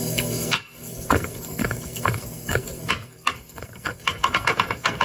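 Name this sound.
knife chopping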